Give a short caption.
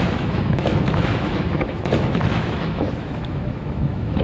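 Fireworks display.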